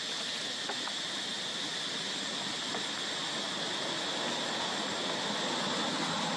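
Steady, even high-pitched outdoor drone with a few faint ticks about a second in and again around three seconds; no monkey calls are heard. It grows slightly louder toward the end.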